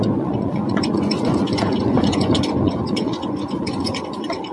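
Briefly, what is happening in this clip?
Steady in-cabin drone of a car driving on a snow-covered road.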